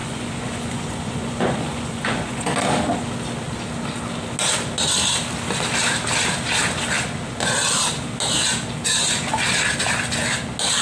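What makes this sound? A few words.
spoon stirring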